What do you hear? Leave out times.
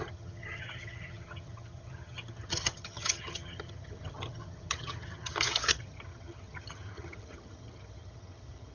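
A person chewing a mouthful of bacon-and-onion-ring burger with the mouth closed: small wet clicks and crunches.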